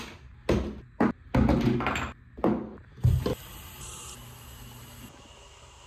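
A run of short knocks and rustles of things being handled at a bathroom sink, then the tap running into the basin for a couple of seconds, about three seconds in.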